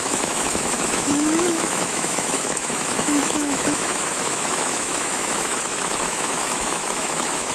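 Steady downpour of rain: a dense, even hiss of drops falling on the lane, leaves and surroundings.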